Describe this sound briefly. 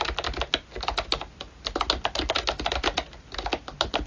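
Typing on a ROYCHE Disney Mickey Mouse retro membrane keyboard with round typewriter-style keycaps.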